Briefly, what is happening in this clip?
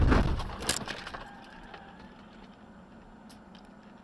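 Car crash.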